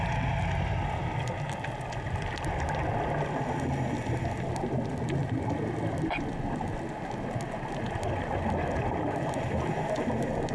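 Underwater reef ambience heard through a camera's waterproof housing: a steady muffled water noise with a fine crackle of small clicks, and one sharper, louder click about six seconds in.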